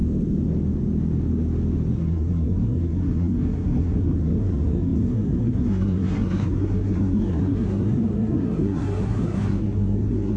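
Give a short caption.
Yamaha Sniper 150's single-cylinder four-stroke engine running at high, near-constant speed under throttle, a steady drone.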